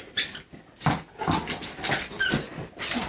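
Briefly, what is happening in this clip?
Large dog playing with a tennis ball, nosing and mouthing it: irregular clicks, knocks and scuffs.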